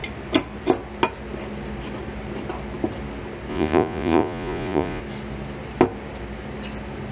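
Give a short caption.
Irregular sharp metallic clicks and clinks of a hand tool on the bolts of a driveshaft center support carrier as they are tightened, some coming in quick runs of several clicks.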